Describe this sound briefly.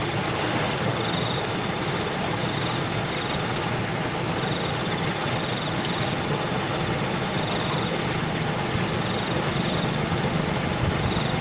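Insects chirping.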